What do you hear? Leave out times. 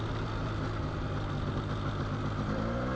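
Polaris 400 4x4 ATV engine running under way on a trail, its pitch following the throttle.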